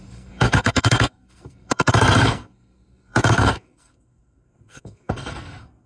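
Bursts of rapid, sharp clattering knocks, three loud ones and a fainter one near the end, as the steering cylinder's rod and gland are forced down into the hydraulic cylinder barrel.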